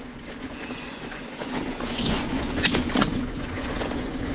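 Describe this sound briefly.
Mountain bike riding down a rough dirt trail: tyres rolling over dirt and rock, and the bike rattling over the bumps with frequent small knocks.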